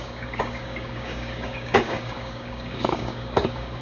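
Water dripping and plopping into an aquarium: about six short plops, each dropping in pitch, over a steady low hum.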